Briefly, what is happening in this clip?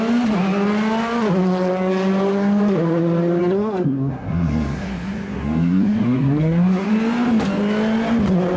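Two rally cars pass one after the other at speed. The first engine climbs through the gears in quick steps.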